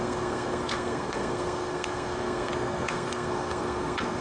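Light, sharp clicks at about one a second, with a few fainter ticks in between, over a faint steady hum.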